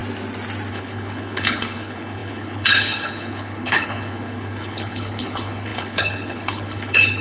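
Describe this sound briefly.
A spoon clinking against a glass bowl as egg is beaten into a wet potato and herb mixture.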